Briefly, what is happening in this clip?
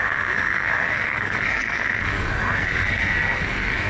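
Loud chorus of frogs calling without a break, many voices blending into one wavering trill.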